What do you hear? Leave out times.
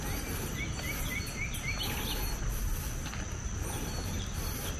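Tropical forest ambience: a steady high insect drone.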